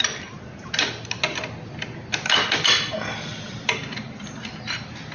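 Light, irregular metal clicks and clinks of hands and tools on a U-bolt and its nuts, clamping a leaf spring to a rear axle. There is a quick cluster of louder clinks about two and a half seconds in.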